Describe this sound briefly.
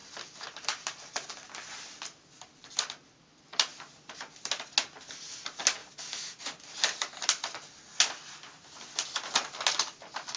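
Wax-paper backing crinkling and crackling as it is peeled off an adhesive vinyl wall mural and handled.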